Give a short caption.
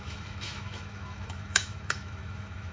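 Knife tip clicking and cracking through quail eggshells as they are opened over a pot: scattered small sharp clicks.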